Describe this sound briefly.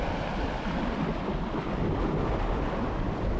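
Small sea waves washing onto a pebble beach, the wash swelling and easing as waves run up the shingle, with wind rumbling on the microphone.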